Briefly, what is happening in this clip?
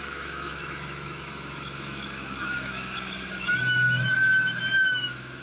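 Tractor's diesel engine pulling hard under a heavy load, running at a steady speed.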